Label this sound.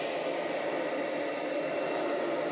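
vacuum cleaner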